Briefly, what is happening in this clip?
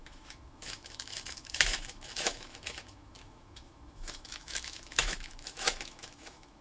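Plastic wrapping on a trading-card hobby box and its packs being torn and crinkled by hand, in short, irregular crackling bursts.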